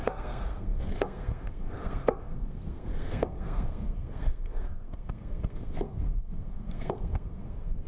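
Chef's knife chopping red bell pepper on a cutting board: short knocks of the blade against the board, roughly one a second, slightly irregular.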